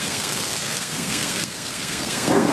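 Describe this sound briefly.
Heavy rain pouring steadily onto a screened pool enclosure and paved patio, a dense continuous hiss.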